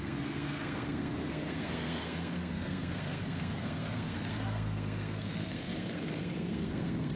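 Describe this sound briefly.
A procession of motorcycles, sports bikes and cruisers, riding past one after another, their engines running at low road speed with several exhaust notes overlapping. The sound stays steady and loud as bike after bike goes by.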